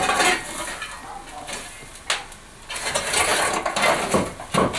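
Scraping and rustling with a few sharp knocks, from a wooden pole being worked among the glowing embers of an open pottery firing.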